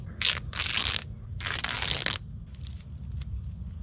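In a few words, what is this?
duct tape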